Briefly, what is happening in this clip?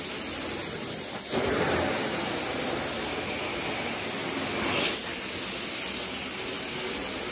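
Carpet-cleaning wand on a Sapphire Scientific 870 truckmount, its vacuum suction running with a steady hiss over the carpet.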